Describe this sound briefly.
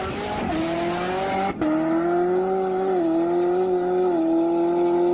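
Shelby GT350 (cat-deleted flat-plane-crank V8) and BMW 340i (turbocharged inline-six with downpipe) launching side by side at full throttle.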